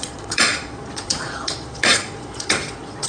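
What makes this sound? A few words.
cutlery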